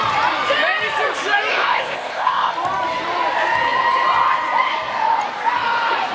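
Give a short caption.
A basketball being dribbled and bouncing on a hardwood gym floor during play, over the steady chatter and calls of a crowd of spectators echoing in a large gym.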